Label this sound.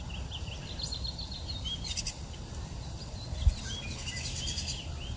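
birds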